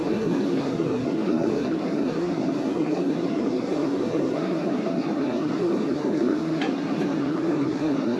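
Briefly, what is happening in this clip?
Microwave oven running with a steady drone while a hard drive burns inside it.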